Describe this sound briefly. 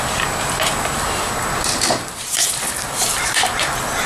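A few sharp clicks and taps from plastic pouring pitchers being handled and set against the mould, over a low steady room hiss.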